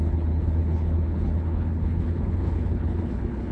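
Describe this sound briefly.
2009 Dodge Challenger SRT-8's 6.1-litre HEMI V8 heard from inside the cabin.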